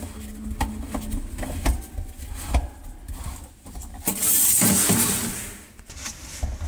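Hard plastic sink waste fittings being handled: scattered small clicks and rubbing as the corrugated plastic waste hose's threaded coupling is worked onto the underside of the sink strainer, with a louder scraping rustle about four seconds in.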